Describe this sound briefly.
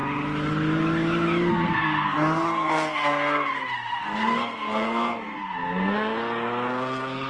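A BMW E46 drift car sliding sideways, its engine revving hard, the revs climbing and dropping again and again, over a wavering tyre squeal.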